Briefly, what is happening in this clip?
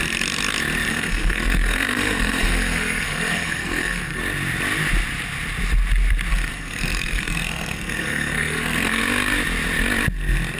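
Honda CRF450R's single-cylinder four-stroke engine running under hard riding, its revs rising and falling again and again through corners and straights, heard from a helmet camera.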